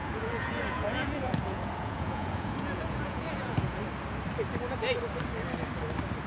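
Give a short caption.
Players' voices calling across an outdoor football pitch, heard from a distance over a steady background hiss, with a few sharp knocks of the ball being kicked.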